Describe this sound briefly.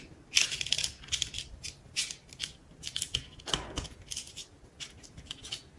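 Orange plastic spoon scooping coloured craft sand from plastic pots and scraping and tapping it onto a sticky sand-painting card. The sound is irregular: scratchy rustles and small plastic clicks, with short quiet gaps between them.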